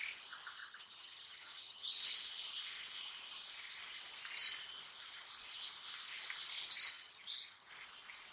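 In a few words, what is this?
bird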